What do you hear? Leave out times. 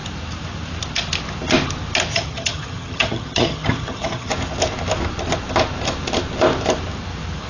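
A small screwdriver backing out hinge screws on a laptop's display back cover, giving irregular sharp clicks and ticks of metal on metal and of small parts set down on the cover.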